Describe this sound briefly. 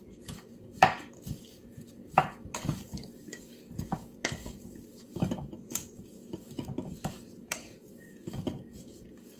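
White plastic spatula stirring ground beef with chopped vegetables in a stainless steel bowl.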